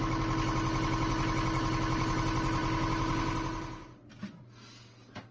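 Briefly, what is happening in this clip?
Boat's inboard diesel engine running steadily.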